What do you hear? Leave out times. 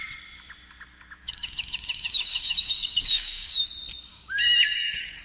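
Songbirds singing.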